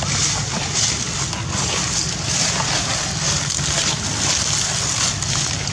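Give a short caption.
Dry fallen leaves rustling and crackling as they are walked over, with irregular crisp crackles over a steady low rumble.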